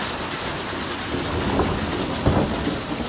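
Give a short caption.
Heavy rain mixed with small hail falling steadily.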